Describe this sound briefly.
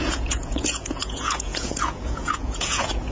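Flaky freezer frost being scraped and crunched: a dense run of dry crackling crunches.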